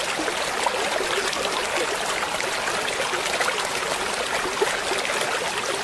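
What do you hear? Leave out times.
Shallow river running fast over flat rock shelves and small rapids: a steady, even rush of flowing water.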